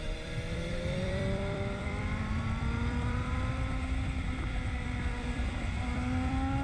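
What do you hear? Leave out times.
Motorcycle engine running under way, its pitch sinking slowly as it slows, rising, sinking again.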